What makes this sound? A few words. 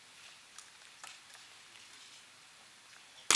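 rifle shot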